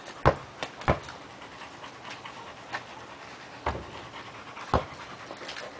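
A dog panting close by, broken by four sharp thuds of a ball bouncing on asphalt.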